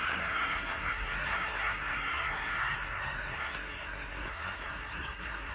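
Steady road and engine noise inside a moving car's cabin: an even low rumble with a few faint clicks.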